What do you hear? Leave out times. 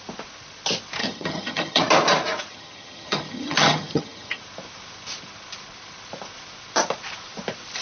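Scattered knocks and clatter of objects being handled in a room.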